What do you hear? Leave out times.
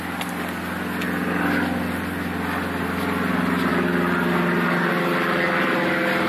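A distant engine droning as it passes.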